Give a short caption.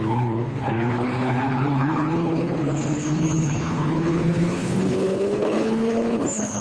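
Ford Focus RS Mk1's turbocharged four-cylinder engine revving up and dropping back over and over as the car is driven hard, with short tyre squeals several times.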